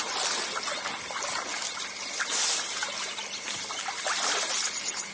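Pool water trickling and lapping, with small light splashes scattered irregularly through it as a person moves in the water.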